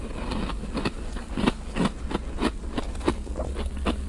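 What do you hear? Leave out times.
Close-miked chewing of a mouthful of frozen powdery ice.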